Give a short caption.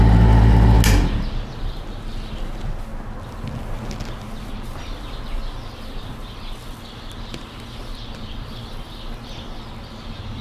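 A small electric motor hums steadily.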